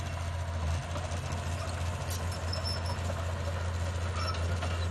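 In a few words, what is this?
bulldozer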